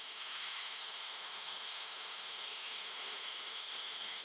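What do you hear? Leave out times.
Angle grinder grinding along the welded seam of a transformer's metal casing.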